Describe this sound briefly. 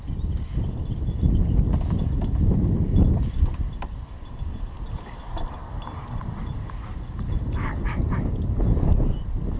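Bath towel rubbing a wet German shepherd's coat dry, in uneven bouts of rough scrubbing, with wind buffeting the microphone.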